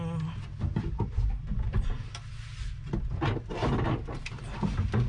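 Knocks and clatter of a Ryobi 18V cordless drill being handled and lined up with a driver bit fitted, with a short buzz under half a second in.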